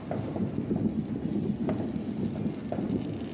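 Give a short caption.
Fireworks going off: about ten sharp bangs and crackles at irregular intervals over a steady low rumble.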